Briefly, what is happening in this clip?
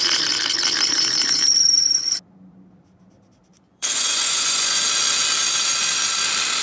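A run of metalworking sounds. First a drill bores through steel angle iron, running steadily.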